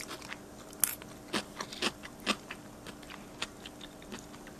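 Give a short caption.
Close-up chewing of pickle-flavoured ramen noodles with shredded carrot.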